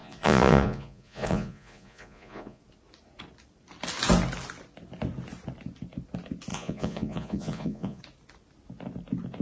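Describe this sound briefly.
A few sharp thuds and knocks.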